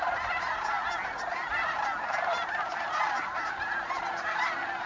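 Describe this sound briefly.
A large flock of snow geese calling, a dense continuous din of overlapping honks.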